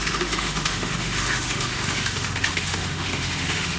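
Water running and splashing steadily as a siphon drains one aquaponics gutter grow bed into the gutter below it, the flood-and-drain flush still under way.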